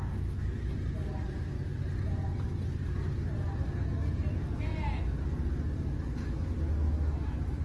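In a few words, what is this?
ferry engine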